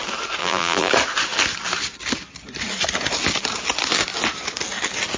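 Packing material being handled and pulled out of a box: irregular rustling and crinkling with sharp little crackles and taps, and a brief lull about two seconds in.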